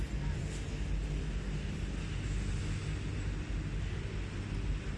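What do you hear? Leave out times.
Steady low rumble of exhibition-hall background noise.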